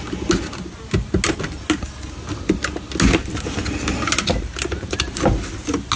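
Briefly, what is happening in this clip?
Irregular clicks and taps of a small metal screwdriver and the frame's tensioning wire against the hard plastic of a Flow Hive Flow Frame, as the wire is worked down into its notches. Several sharper clicks stand out among the lighter ones.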